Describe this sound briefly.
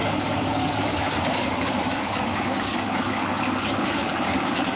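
Loud drag-race car engines idling as the cars roll slowly past, one car after another.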